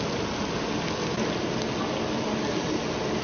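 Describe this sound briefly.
Battered pollack fillets frying in oil.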